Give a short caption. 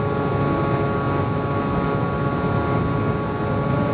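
Electric motor and pusher propeller of a HobbyKing Bix3 RC plane whining steadily in flight, heard from onboard with wind rushing over the microphone.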